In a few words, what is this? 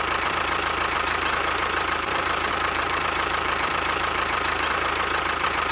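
tractor engine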